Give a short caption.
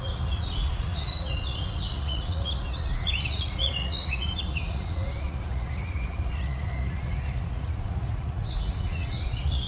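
Birds chirping and twittering continuously over a steady low outdoor rumble.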